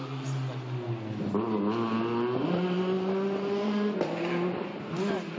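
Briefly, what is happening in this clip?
Fiat Seicento race car's small four-cylinder engine revving hard and constantly rising and falling in pitch, as it is driven through a tight course with repeated acceleration and braking.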